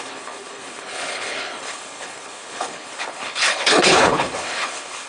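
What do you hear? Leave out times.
Scattered clicks, knocks and rustling as a wooden door or piece of furniture is handled.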